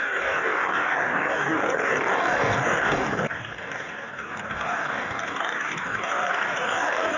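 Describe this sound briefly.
Axial SCX10 III RC crawler's brushless motor and drivetrain running as it drives through shallow creek water, with water splashing around the tyres.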